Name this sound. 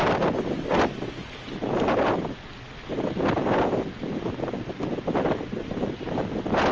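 wind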